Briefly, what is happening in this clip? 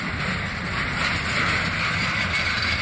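Double-stack intermodal container train's well cars rolling past close by.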